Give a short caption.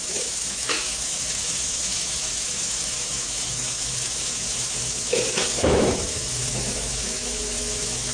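Shredded vegetables sizzling in a stone-coated non-stick frying pan while being stir-fried with a wooden spatula.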